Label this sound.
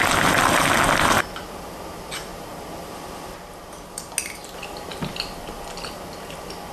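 boiling pot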